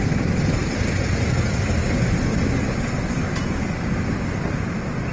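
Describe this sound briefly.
Steady rumble of motorbike and scooter traffic on the road, with wind on the microphone.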